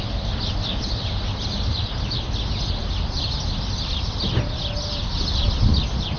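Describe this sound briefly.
A flock of sparrows chirping continuously in the trees: many overlapping high chirps with no break.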